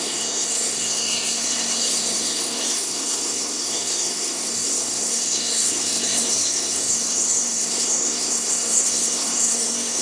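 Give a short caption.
Angle grinder with a cutoff disc cutting through lawnmower-blade steel. The cut runs steadily, with a few short breaks where the disc comes out of the steel and the motor's pitch shifts.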